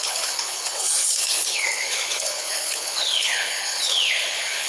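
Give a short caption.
Forest wildlife ambience.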